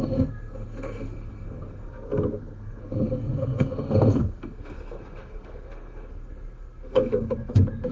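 Sewer inspection camera push cable and reel rattling and knocking as the camera is fed forward and pulled back through the line, with a sharp knock about seven and a half seconds in.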